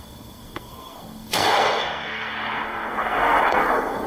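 A .300 Weatherby Magnum rifle shot about one and a half seconds in, its report ringing out and echoing off the surrounding slopes. About two seconds later comes a second, sharp crack: the sound of the bullet striking the elk at 550 yards, arriving back across the valley.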